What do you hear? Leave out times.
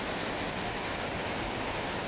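Sea surf breaking and washing up a sandy beach: a steady, loud rushing.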